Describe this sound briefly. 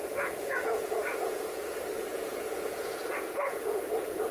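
Dogs barking: a long irregular run of short barks.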